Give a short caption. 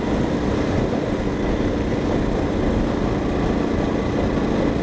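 KTM supermoto's engine pulling at riding speed over a steady rush of wind noise.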